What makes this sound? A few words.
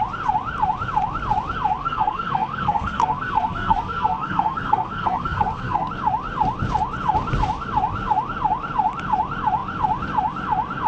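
ambulance siren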